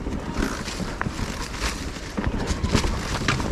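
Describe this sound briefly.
Mountain bike being ridden over rough trail: steady tyre noise with a constant irregular clatter of knocks and clicks as the bike rattles over stones and roots.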